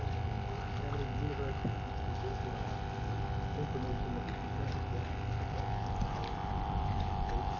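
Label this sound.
hum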